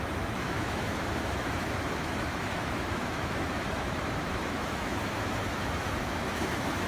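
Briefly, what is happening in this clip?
Steady rush of the fast-flowing Chenab (Chandrabhaga) river, its turbulent water making an even roar.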